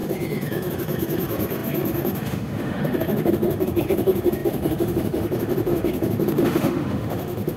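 Coloured pencil shading on paper in quick back-and-forth strokes, a faint scratchy rubbing that grows a little louder midway.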